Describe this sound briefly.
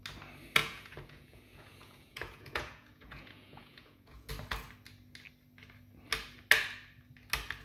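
Hard plastic parts of a Nerf Rival Roundhouse blaster being handled and fitted together by hand: irregular clicks, taps and light knocks.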